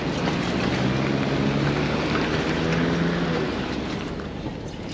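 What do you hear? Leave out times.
Ford pickup truck driving on a bumpy dirt road.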